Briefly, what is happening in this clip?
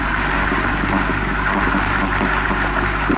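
Worn optical soundtrack of an early 1930s sound film running without speech.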